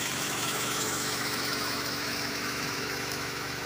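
A steady mechanical hum over a faint hiss.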